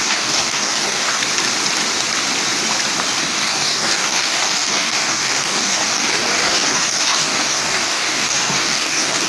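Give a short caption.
Shallow stream running steadily over stones.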